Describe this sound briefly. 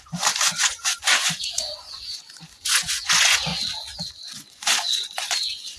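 Kitchen knife chopping fresh papaya leaves on a sack laid over the ground, with no chopping board.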